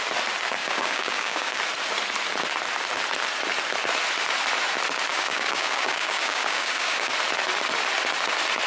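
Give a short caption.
Steady rain falling on the leaves of a broadleaf forest: an even hiss of many small drops ticking on foliage, with no lulls.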